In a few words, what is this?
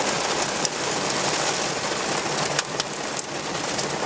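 rain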